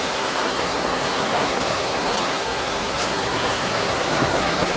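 Steady rushing wash of sea surf against a rocky shore, with two faint ticks about halfway through.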